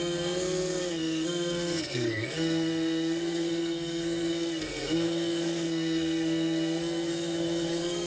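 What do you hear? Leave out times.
A Robbe Seawolf RC model submarine's electric drive motor whines steadily as the sub cruises underwater. A few times its pitch briefly drops and picks up again.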